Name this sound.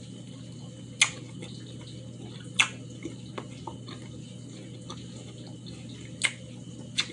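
eating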